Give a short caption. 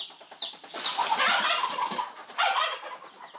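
Flock of laying hens clucking and squawking as they are fed kitchen scraps. A run of short, high, falling chirps comes first.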